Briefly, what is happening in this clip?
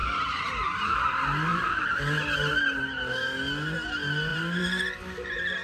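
Car spinning donuts: a continuous tyre squeal that wavers in pitch, over an engine revving up and down.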